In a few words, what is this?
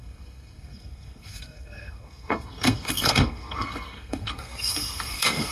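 rooster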